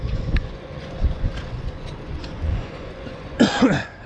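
A bicycle rolling along a concrete sidewalk: wind buffeting the microphone and tyre rumble, with light ticks about once a second. Near the end there is a short, louder sound whose pitch bends.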